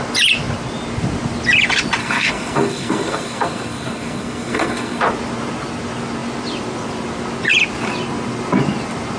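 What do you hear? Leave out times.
Budgerigars giving scattered short chirps.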